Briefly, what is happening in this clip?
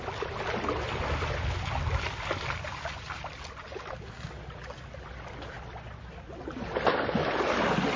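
Shallow water rushing over rocks and splashing as feet wade through it, with many small splashes.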